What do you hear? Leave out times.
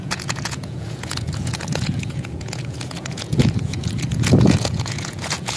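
Plastic-and-foil lollipop wrapper crinkling as fingers tear and peel it open.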